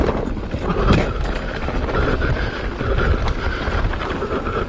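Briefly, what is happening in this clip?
Mountain bike descending a dirt forest singletrack: tyres rolling over packed dirt and dry leaves, with knocks and rattles from the bike as it hits bumps, roots and rocks.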